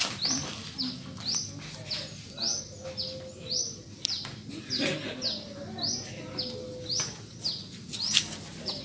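A bird chirping over and over: a short, high, rising chirp about twice a second, with a few faint knocks.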